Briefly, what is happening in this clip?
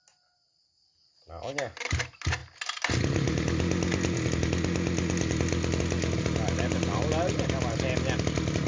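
Mitsubishi TL33 33cc two-stroke brush cutter engine starting on the recoil starter and idling steadily.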